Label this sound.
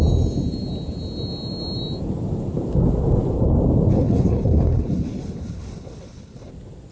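thunder and waves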